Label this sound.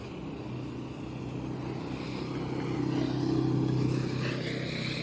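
vehicle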